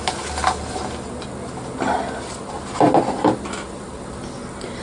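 Handling noise as a name slip is drawn from a clear plastic tub and unrolled: a few faint clicks and light rustles, with two sharp clicks close together about three seconds in.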